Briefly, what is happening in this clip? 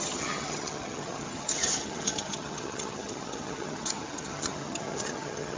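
Flat paintbrush working acrylic paint on a stretched canvas.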